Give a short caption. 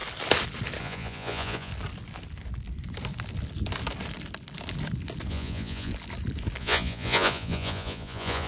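Clear plastic packaging bag crinkling and tearing as it is pulled off a toy loader by hand, with many irregular sharp crackles.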